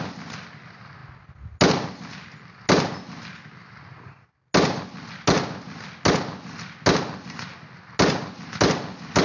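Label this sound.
machine gun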